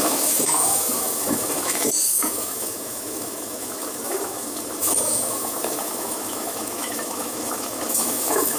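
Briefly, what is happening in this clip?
Curry sizzling steadily in a pressure cooker on a gas flame as slices of tinda (round gourd) are dropped in and turned with a wooden spoon.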